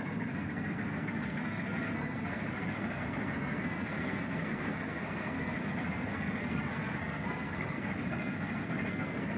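Steam locomotive working hard as it passes, its exhaust and running gear making a steady, loud, dense noise with no distinct beats standing out.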